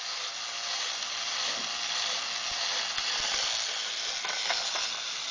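Battery-powered Disneyland toy train running on its plastic track: a steady whirring hiss from its small motor and gears, with a few light clicks.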